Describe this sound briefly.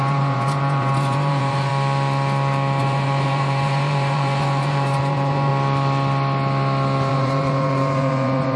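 Mazda RX-7's two-rotor 13B rotary engine, breathing through headers and straight pipes, heard from inside the cabin while cruising at a steady 4,000 rpm or so. Its loud, even drone holds one pitch throughout, with only slight drifts.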